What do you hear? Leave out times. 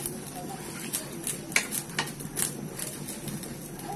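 A wooden spatula stirring green beans in coconut milk in a metal wok, knocking and scraping against the pan in irregular light clicks.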